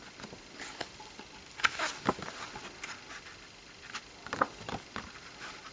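Stiff cardboard photo cards handled by hand on a tabletop: faint sliding and light taps of card on card as they are flipped through, in a handful of short scrapes.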